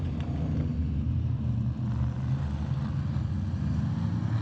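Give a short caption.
Pack of vintage modified stock cars racing, their engines revving up and down as the cars come through the turn. The engine notes swell and fade as the pack passes close several times.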